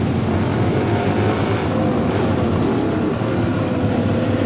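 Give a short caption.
Vintage motorcycle engines running in a busy outdoor mix.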